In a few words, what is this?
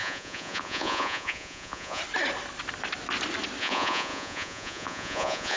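tennis ball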